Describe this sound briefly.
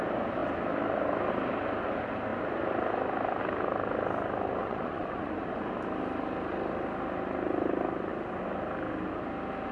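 Airbus Helicopters EC145T2 (BK117D-2), with twin turboshaft engines, five-blade main rotor and shrouded Fenestron tail rotor, in a low hover and setting down on a helipad.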